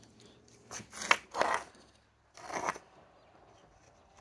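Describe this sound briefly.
Hockey stick blade and puck scraping over an asphalt driveway in several short, uneven scrapes, with quiet gaps between them.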